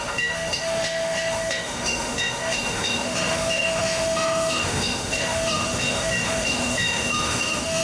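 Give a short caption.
Steam locomotive running slowly, with a steady hiss of steam and rattle of the running gear.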